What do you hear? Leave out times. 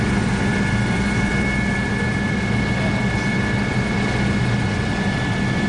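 Helicopter in flight, heard inside the cabin: a steady low drone from the rotor and engine with a constant high-pitched whine over it.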